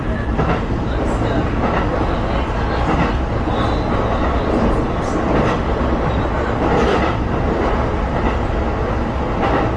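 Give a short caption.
Sotetsu commuter train running at about 60–70 km/h, heard from inside the passenger car: a steady rumble of wheels on rail with scattered clicks from the track.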